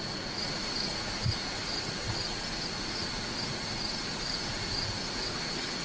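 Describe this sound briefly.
Insects chirping.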